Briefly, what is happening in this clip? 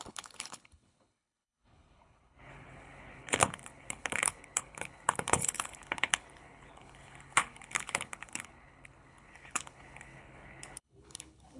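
A car tyre rolling over small plastic toys, crushing them with a run of sharp cracks and snaps. Several separate crushes follow one another with short pauses between.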